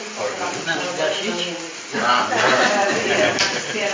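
Cake fountain sparklers fizzing as they are lit, under voices talking in the room, with a sharp click about three and a half seconds in.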